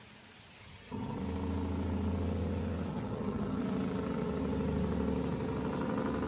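Heavy truck's diesel engine running, a steady pitched drone that comes in abruptly about a second in.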